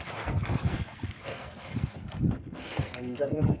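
Wind buffeting the microphone and sea water moving around a small outrigger boat drifting with its engine off, with voices near the end.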